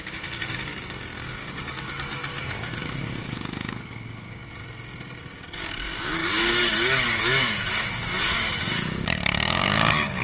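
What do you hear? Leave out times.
Quad engines running along a rough trail.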